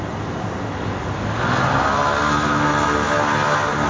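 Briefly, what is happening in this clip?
Steady city road traffic.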